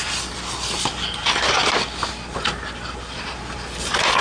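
Sheets of scrapbook paper rustling as they are handled and flipped over, with a louder rustle near the end as the top sheet is turned.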